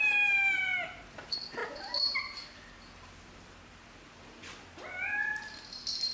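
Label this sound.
cat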